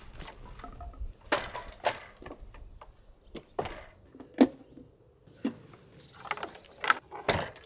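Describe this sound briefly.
Irregular wooden knocks and clatter.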